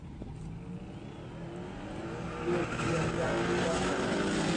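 Big-block V8s of a 1967 L78 Chevrolet and a Buick GSX Stage 1 running at a drag-strip start line, then launching hard about three seconds in and getting steadily louder as they pull away.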